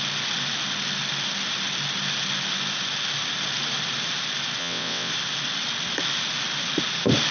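Steady background hiss of an open microphone with a faint low hum, broken near the end by a few short clicks and one louder thump.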